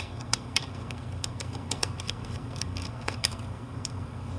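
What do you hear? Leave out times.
Irregular small clicks and ticks of a precision screwdriver working tiny Torx T5 screws out of a VR headset's motherboard and the screws being handled, some in quick clusters, over a steady low hum.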